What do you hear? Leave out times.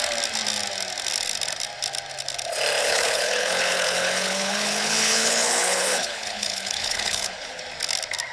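Toyota Starlet KP's 2.0-litre 3S-GE BEAMS four-cylinder engine on individual throttle bodies, driven hard on a sprint stage: it revs up and falls back again many times, pitch climbing through each gear and dropping at each shift or lift for a corner.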